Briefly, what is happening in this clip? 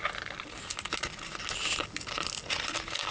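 Packing tape being picked at and torn off a cardboard shipping box, with the box handled.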